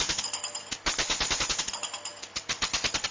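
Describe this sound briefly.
Small compressed-air piston engine with two flywheels.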